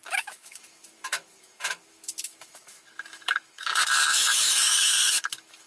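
Cordless drill running steadily for about a second and a half near the end, boring into the cabinet's plywood front panel. Before it come several sharp clicks and knocks as the tools are handled against the plywood box.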